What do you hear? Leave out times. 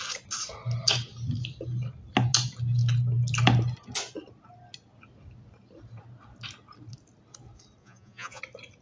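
Close-miked eating sounds: chewing, lip smacks and crunching as fried tilapia and rice, eaten by hand, are chewed, heard as many short wet clicks and crackles.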